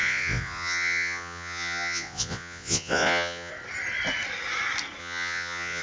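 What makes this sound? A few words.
crow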